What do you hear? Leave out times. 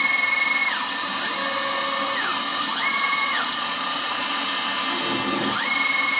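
CNC router spindle running an end mill through a cast-aluminium part, facing off its top surface with a steady cutting whine. Over it.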